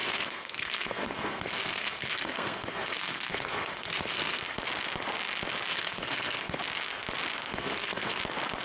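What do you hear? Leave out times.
Hallmark Fireworks 'Fast and the Furious' multi-shot firework barrage firing: a rapid, unbroken run of launch shots and bursts.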